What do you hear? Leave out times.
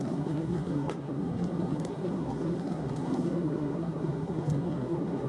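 Steady cabin drone of an Airbus A340-300 taxiing, heard from inside the cabin: engine and airflow noise with a faint low hum.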